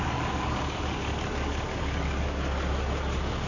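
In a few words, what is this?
vehicle engine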